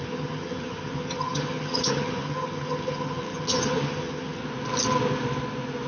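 Plastic bread wrapper crinkling in three short rustles as a sausage bun is handled and torn apart, over a steady background hum.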